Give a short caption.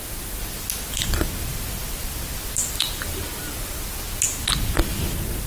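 Wet mouth clicks and lip smacks made right against a microphone, with a finger pressed to the lips.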